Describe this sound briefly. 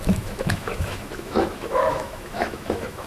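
Saint Bernard eating pieces of meat off a plate: wet chewing and lip-smacking.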